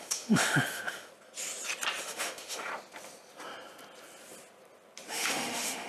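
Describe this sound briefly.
Sheets of paper rustling and sliding on a desktop as they are shuffled through, in irregular spells with a few light knocks.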